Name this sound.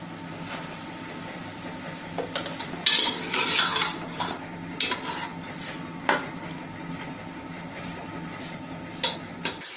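ladle and pot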